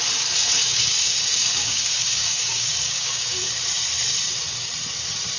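Coconut milk sizzling with a steady hiss as it is poured into a hot wok, slowly dying down.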